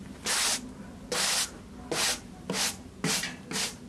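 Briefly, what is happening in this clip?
A freshly sawn Paulownia board being hand-sanded with a sanding block in quick back-and-forth strokes. There are about sixteen strokes.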